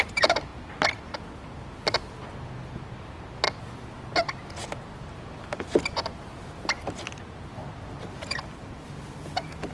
Sound effects > Natural elements and explosions
WOODFric-XY Zoom H4e Creaks of planks SoAM Sound of Solid and Gaseous Pt 1 Construction site
There is one sound of my first test field recording Library "Sound of Solid and Gaseous Pt.1" with Zoom H4e and Contact mic by IO Audio. Wish it will be useful! Record_by_Sound_of_Any_Motion SoAM